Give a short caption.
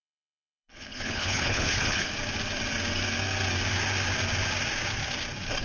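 ATV engine running steadily while riding a dirt trail.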